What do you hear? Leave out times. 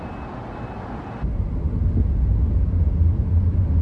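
Steady outdoor traffic noise.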